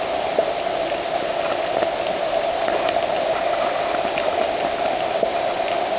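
Underwater reef ambience picked up by a camera underwater: a steady hiss with scattered sharp clicks and crackles, one louder click about five seconds in.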